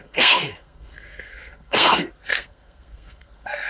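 A man sneezing twice into his hand, the two loud sneezes about a second and a half apart.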